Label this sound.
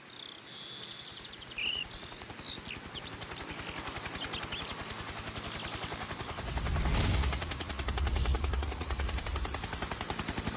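helicopter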